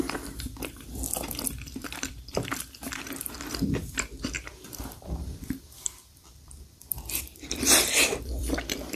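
Close-miked mouth sounds of a man chewing lasagna: a string of small clicks and smacks. It dips quieter around six seconds in, then a louder spell of chewing comes about eight seconds in.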